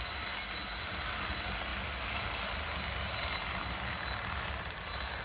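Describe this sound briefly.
A train running.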